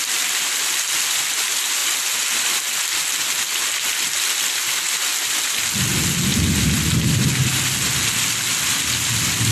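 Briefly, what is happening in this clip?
Steady rain hissing throughout.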